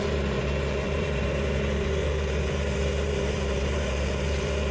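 Engine idling steadily with a low, even hum.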